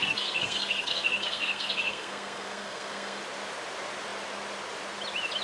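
Strong wind rushing steadily through bare treetops. A bird sings a quick run of repeated high notes in the first two seconds and again near the end, over a faint steady low hum.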